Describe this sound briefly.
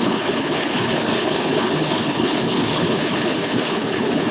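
A handheld gas brazing torch burning steadily with an even hiss, heating bronze wire pieces to red heat before the silver solder goes on.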